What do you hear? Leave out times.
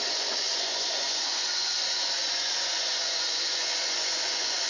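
Countertop blender motor running steadily and loudly, puréeing tomatillos, cilantro and water into a green salsa.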